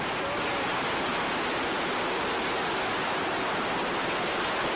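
Fireworks hissing in a loud, steady, even rush: the burning rocket of the Scoppio del Carro's dove (colombina) and the pyrotechnics it has just lit on the cart.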